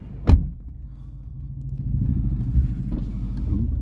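A sharp knock about half a second in, then a low, steady motor-vehicle rumble that grows louder in the second half.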